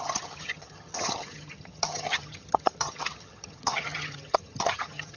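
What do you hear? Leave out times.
Raw chicken pieces being mixed by hand with spice paste in a metal pan: irregular wet squelches and slaps, with sharp knocks of the pieces against the metal.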